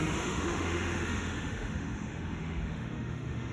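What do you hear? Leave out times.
A city bus passes close by and pulls away.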